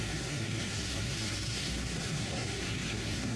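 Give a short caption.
Utility bucket truck's engine running steadily at idle.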